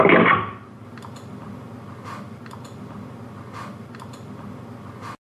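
A short spoken word at the start, then faint, irregular computer clicks, about eight of them, over low room noise. The recording cuts off to silence near the end.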